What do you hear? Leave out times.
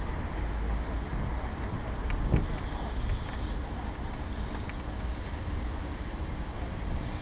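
Wind buffeting the GoPro microphone over a steady low rumble of wheels rolling on the bridge's asphalt.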